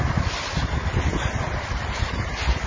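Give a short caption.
Wind buffeting the microphone outdoors.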